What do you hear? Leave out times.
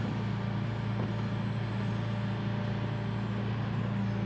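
Hitachi Zaxis 170W wheeled excavator's diesel engine running steadily under working load as the boom and bucket move, a constant low engine hum with hydraulic working noise.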